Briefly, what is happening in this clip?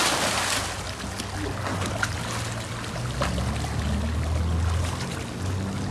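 A German shepherd splashing in a swimming pool.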